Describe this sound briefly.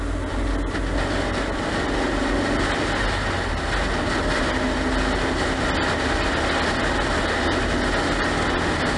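Car driving along the road: steady engine hum with tyre and wind noise.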